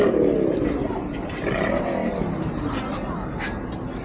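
A person's drawn-out vocal cry falling in pitch, then a second shorter one, with a few light clicks later on.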